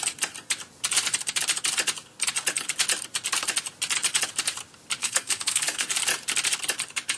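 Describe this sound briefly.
Fast, continuous typing on a mechanical keyboard: a dense stream of key clicks with a few short breaks.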